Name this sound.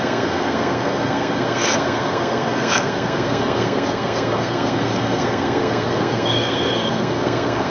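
hand tool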